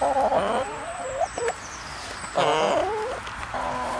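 Buff Brahma hens clucking in short broken calls, with one louder, longer call about two and a half seconds in.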